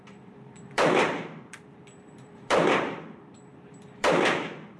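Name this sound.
pistol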